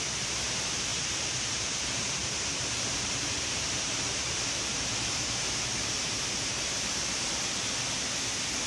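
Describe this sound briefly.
Heavy rain falling steadily, a loud, even hiss with no breaks.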